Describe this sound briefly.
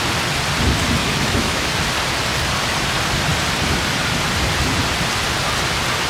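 Steady rain falling on a river and the leaves around it.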